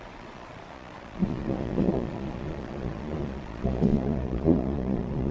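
Thunder from an approaching thunderstorm: rolling low rumble that breaks in suddenly about one and a half seconds in and swells in several louder surges, over the faint steady rush of a mountain stream.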